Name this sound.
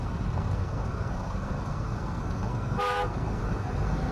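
siren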